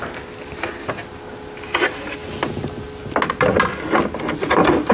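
BMW i8 engine cover with a metal frame and laminated glass window being set down and seated in the engine bay: a scatter of clicks and knocks, mostly in the second half.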